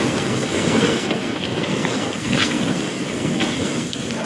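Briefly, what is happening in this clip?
Ibis Ripmo AF full-suspension mountain bike rolling fast over a packed-dirt trail: a steady rush of tyre noise and wind on the microphone, broken by irregular sharp clicks and knocks from the bike rattling over bumps.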